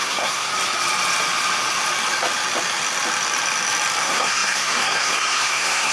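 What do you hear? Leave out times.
Model train running on the layout's track: a steady whir of the small electric locomotive motor and the wheels of a rake of tank wagons rolling over the rails.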